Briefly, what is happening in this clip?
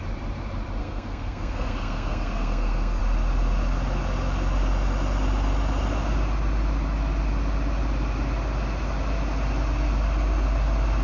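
Diesel engines of a Class 43 HST power car working under power as the train pulls away and approaches, with a deep steady hum growing steadily louder until it passes close by.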